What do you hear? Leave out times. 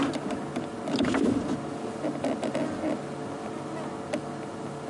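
Lionesses at a buffalo carcass giving short growls and snarls as they feed.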